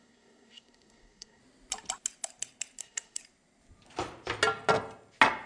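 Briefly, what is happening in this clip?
A fork whisking egg whites in a glass bowl, clicking against the glass in a quick run of taps. It ends in several louder clinks and knocks with a brief ring.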